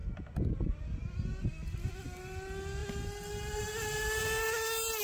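Traxxas 4-TEC nitro RC car's small glow engine running flat out in a high whine as the car speeds toward and past: the pitch and loudness climb steadily, peak about five seconds in, then the pitch drops sharply as it passes and the sound fades away.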